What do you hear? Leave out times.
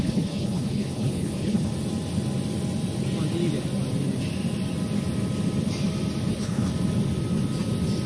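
Steady, loud drone of workshop machinery, with several constant humming tones running through it.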